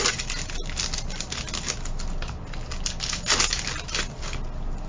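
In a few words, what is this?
card pack wrapper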